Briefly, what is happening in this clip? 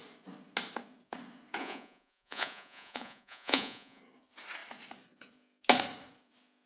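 Wooden spatula scraping and knocking against a metal rolling board, working a sticky mound of peanut-and-sugar chikki mixture.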